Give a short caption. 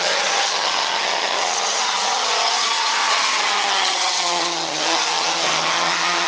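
A field of mini stock race cars running laps on a dirt oval. Several engines rise and fall in pitch together as the cars speed up and lift off through the turns.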